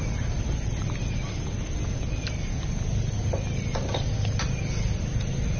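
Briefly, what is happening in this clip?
A bird calling faintly.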